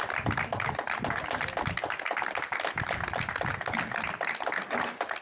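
A small group of people applauding: a dense, uneven run of hand claps.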